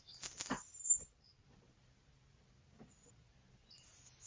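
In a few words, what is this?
thrush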